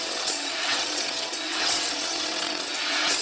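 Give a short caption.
GEKO 1050 W electric demolition hammer with a flat chisel, hammering continuously into a reinforced concrete fence post. The level swells and eases as the chisel bites into the concrete.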